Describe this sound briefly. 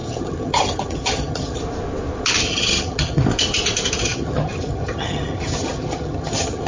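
A metal spoon clinking and scraping against dishes and food containers while curries are dished out.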